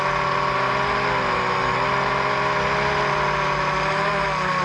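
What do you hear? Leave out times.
Brushless motors and propellers of a ZMR250 racing quadcopter whining in flight, heard close up from a camera on the quad; the whine rises and falls in pitch as the throttle changes.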